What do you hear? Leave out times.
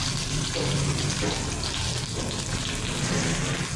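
Sliced onions and tomatoes sizzling in hot oil in a nonstick wok.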